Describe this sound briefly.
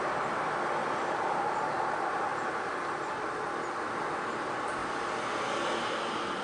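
Steady road traffic noise: a Ford Galaxie 500 pulling away slowly, with vans driving past, a continuous mix of engines and tyres with no single sharp event.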